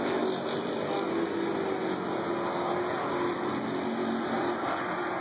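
Engines of a field of dirt-track stock cars running as they circle the oval, a steady loud drone with a held engine tone.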